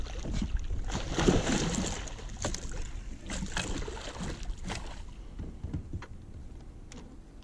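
A large zander thrashing and splashing at the surface as it is scooped into a landing net, with a run of sharp splashes loudest about one and a half seconds in and thinning out towards the end, over a steady low rumble.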